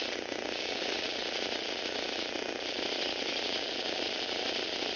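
Small electric motor driving a Lego Technic car's plastic gear train and drive chain, giving a steady, fine whirring rattle of gear teeth.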